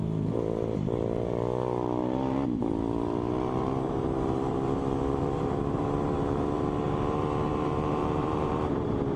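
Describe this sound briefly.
Onboard sound of a pitbike's single-cylinder four-stroke engine at racing pace. The revs climb through the gears and drop sharply several times as the rider brakes and shifts down for corners.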